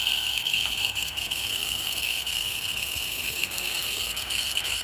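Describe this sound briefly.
Steady hiss of a fine water spray misting the leaves of a garden shrub.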